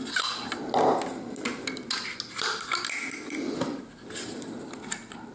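Elastic bands being stretched and snapped around a small laser-cut wooden box, with a quick series of sharp clicks and taps as the bands slap the wood and the box is handled, most of them in the first three and a half seconds.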